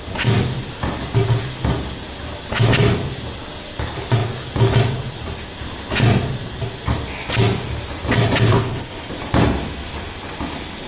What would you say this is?
Sound effects > Other mechanisms, engines, machines
The random rattly clunking of an escape valve opening and closing, in an echoey chamber beneath a Victorian steam-driven beam engine. Occasional hissing jets of steam are also audible. Recorded with a hand-held Zoom H5, using its standard X/Y microphone capsule.